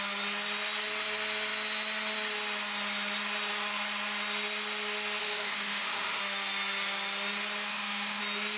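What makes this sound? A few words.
orbital sander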